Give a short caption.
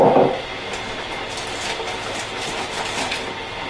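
Mug and jar handled on a kitchen worktop.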